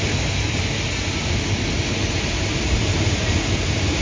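Steady rushing noise of severe storm wind and rain, heard through a window.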